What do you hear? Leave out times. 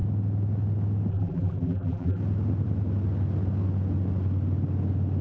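Motorcycle engine running steadily at cruising speed, heard from inside the rider's helmet.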